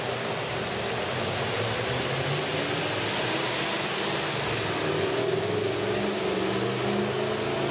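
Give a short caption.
Chevrolet Tahoe V8 making a full-throttle power run on a chassis dynamometer, running on gasoline.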